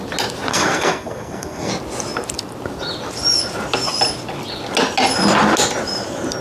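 Scattered light clicks and knocks of hands and a metal T-handle puller working at the top of a Yamaha YJ2's front fork, drawing the fork tube up, with a few faint high chirps in the middle.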